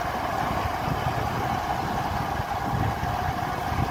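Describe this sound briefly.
A vehicle driving along a forest road: steady engine and road noise.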